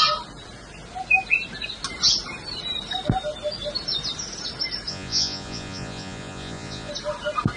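Wild birds chirping and calling, with short high chirps and a repeated low two-note call. Two sharp clicks, a few seconds apart, stand out above the birdsong.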